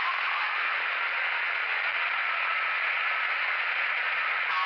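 Sound-equipped N scale EMD F3 diesel locomotives playing diesel engine sound through their small onboard speakers as they pull a train. The sound is a steady hiss, like radio static. Near the end a chord of steady tones starts.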